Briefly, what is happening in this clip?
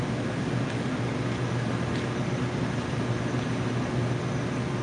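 Steady hum of a warehouse store's ventilation and refrigeration, with a few faint ticks.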